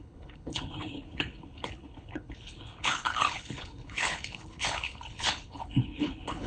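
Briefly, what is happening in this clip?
A person biting into and chewing a crisp deep-fried onion ring.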